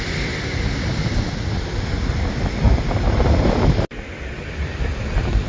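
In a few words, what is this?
ocean waves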